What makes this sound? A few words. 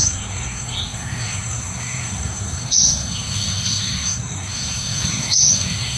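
bird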